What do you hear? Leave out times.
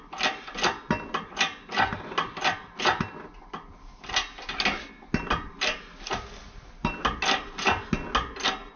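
Shop press pressing a bearing onto a transmission input shaft.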